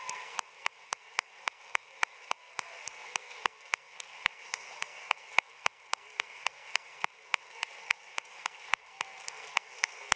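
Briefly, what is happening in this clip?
Audience applauding, with sharp claps falling on a steady, even beat.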